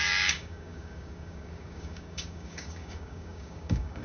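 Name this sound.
buzz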